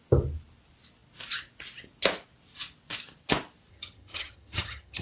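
A deck of oracle cards being shuffled by hand, overhand style: a run of soft, quick card strokes about three a second, after two duller knocks at the start.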